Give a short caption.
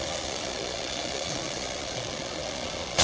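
Japanese spouting tube firework sending up sparks with a steady, loud rushing hiss.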